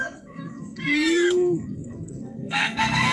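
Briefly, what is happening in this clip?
Roosters crowing, several separate calls one after another.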